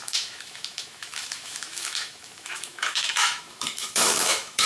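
Clear cellophane wrapping rustling softly as it is folded around a card, then a strip of clear sticky tape pulled off a desk dispenser with a loud rasp about four seconds in, torn off with a sharp click.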